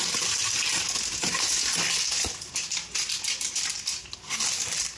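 Brown paper takeaway bag crinkling and rustling as it is handled and opened by hand, the crackling busiest in the first three seconds and thinning after.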